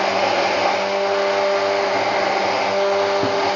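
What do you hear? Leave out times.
Handheld stick blender running steadily in a jar, a loud even whir with a steady hum, as it emulsifies olive oil and lemon juice into a thickening aioli.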